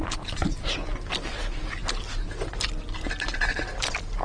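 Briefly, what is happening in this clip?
Close-up chewing and mouth smacking of a man eating a mouthful of rice and cluster bean curry by hand.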